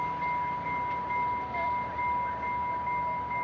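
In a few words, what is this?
bell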